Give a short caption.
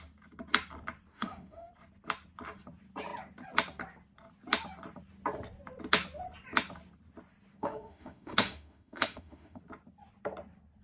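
Russet potato being peeled by hand with a vegetable peeler and knife.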